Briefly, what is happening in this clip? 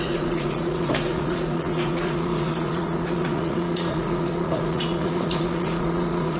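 Eating at a table: scattered short clicks, crunches and taps as fried shrimp and fries are picked up from plates and chewed, over a steady low hum.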